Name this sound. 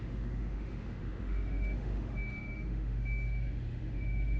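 reversing alarm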